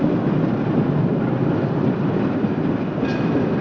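Cable car rolling along its street track, a steady noise of the car running on its rails.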